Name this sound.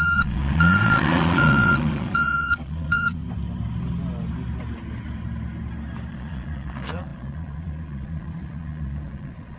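SUV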